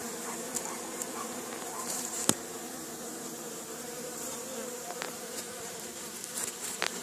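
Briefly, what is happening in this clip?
Many honey bees buzzing around a hive entrance: a steady, wavering hum of overlapping wingbeats from bees flying in and out.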